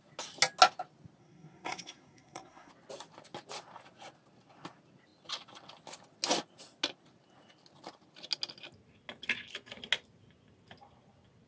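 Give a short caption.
Irregular clicks, taps and brief rustles of hands handling a disassembled disposable vape's small battery and multimeter test leads on a workbench.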